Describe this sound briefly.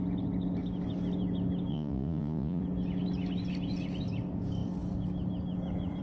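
Steady electric hum of a bass boat's bow-mounted trolling motor, with a small bird's repeated high chirping trills over it.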